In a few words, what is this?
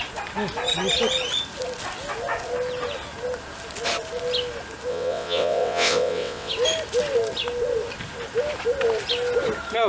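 chicken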